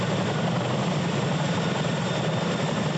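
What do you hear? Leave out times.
Boeing CH-47F Chinook tandem-rotor helicopter hovering low over water, a loud, steady roar of its twin turboshaft engines and rotors, with the downwash driving spray across the water's surface.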